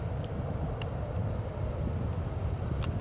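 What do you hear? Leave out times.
Two Aero Vodochody L-39 jet trainers' single turbofan engines at takeoff power during a formation takeoff roll: a steady low rumble.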